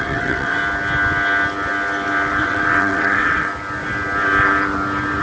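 Bamboo kite flutes (sáo diều) on a Vietnamese flute kite droning in the wind, several fixed pitches sounding together as one steady hum, over low wind rumble.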